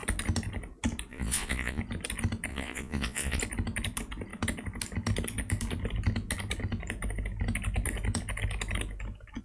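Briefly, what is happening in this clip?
Typing sound test on a stock Skyloong GK87 Pro mechanical keyboard with Skyloong Glacier Silent linear switches on a polycarbonate plate.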